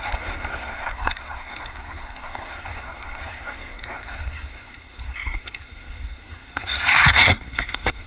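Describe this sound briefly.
Fat-tyre mountain bike ridden over a snowy, rooty trail: a steady rough crunch and hiss of the tyres on snow, with scattered sharp clicks and knocks of the bike jolting over bumps.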